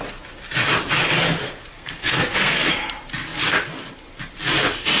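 Kitchen knife slicing through a half onion onto a plastic cutting board, four slicing strokes about a second apart.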